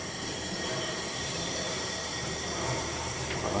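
Triple-expansion steam pumping engine turning over slowly on compressed air, giving a steady hiss and running noise with no clear beat.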